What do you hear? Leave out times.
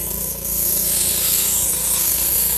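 Siphon-cup compressed-air spray gun hissing steadily as it sprays primer.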